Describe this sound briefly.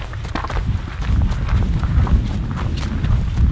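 Hikers' footsteps on a snow-dusted, icy rocky trail: a run of irregular, uneven steps. Low wind rumble on the microphone underneath.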